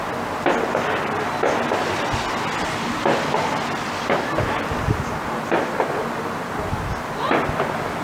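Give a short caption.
Distant fireworks going off.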